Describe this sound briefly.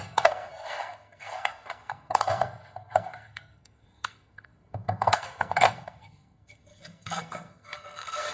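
Irregular clicks, knocks and scraping as the casing of a 24 V 150 W SMPS LED driver is pried open with a screwdriver and handled on the bench, with a few longer stretches of scraping and rattling.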